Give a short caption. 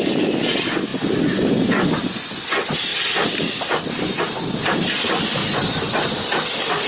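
Small tank steam locomotive moving slowly past, hissing steam steadily with a scatter of clicks and clanks from its wheels and motion on the track.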